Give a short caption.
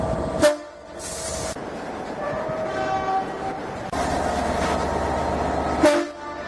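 A series of British diesel locomotive and multiple-unit two-tone horns, each sounding a high note and a low note in turn, several times over with abrupt changes between recordings. Train running noise and rail clatter lie between the horn blasts.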